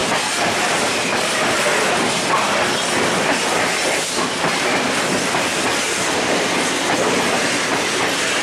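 Freight train of tank wagons rolling past close by: a steady, loud rumble and hiss of steel wheels on the rails, with scattered light knocks.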